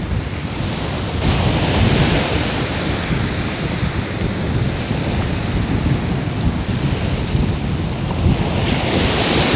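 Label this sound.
waves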